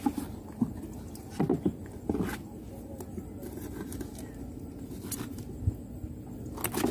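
Handling noises from a lobster trap being baited: a few scattered sharp knocks and scrapes, the loudest about one and a half seconds in, over a faint steady low hum.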